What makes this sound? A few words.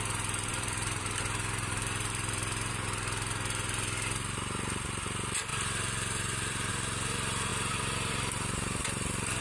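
power tiller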